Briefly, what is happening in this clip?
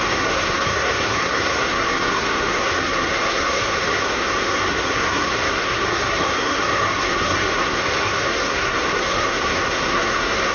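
A steady, even hiss of background room noise with a faint steady hum in it, unchanging throughout, with no distinct knocks or puffs standing out.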